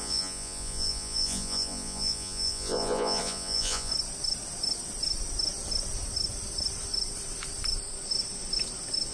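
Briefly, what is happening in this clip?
Insects chirping steadily in a high, even pulse, with a few sharp clicks over it.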